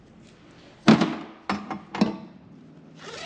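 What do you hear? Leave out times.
Hand tools and metal parts clicking and clanking during work on a car's torque converter bolts.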